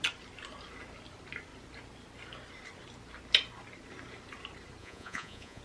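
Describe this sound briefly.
Close-miked eating of a king crab and shrimp seafood boil in butter sauce: wet chewing and mouth smacks with scattered sharp clicks and snaps.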